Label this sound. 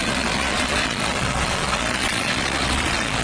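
truck engine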